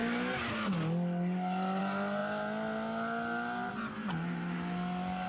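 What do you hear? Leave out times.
Car engines being driven hard on a race track, pulling up through the gears: the engine note repeatedly climbs, drops at each shift and climbs again.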